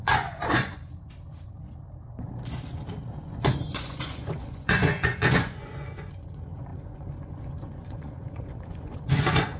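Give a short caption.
Plastic spatula stirring rice in a stainless steel pot, knocking and scraping against the metal in a few short clusters over a steady low hum.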